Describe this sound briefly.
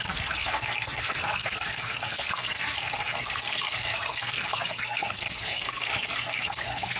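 Water trickling steadily over stacked stones into a shallow pool from a small backyard waterfall.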